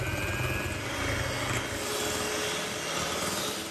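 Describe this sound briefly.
Electric hand mixer with wire beaters whipping eggs and sugar in a glass bowl. The motor whines up as it starts, runs steadily.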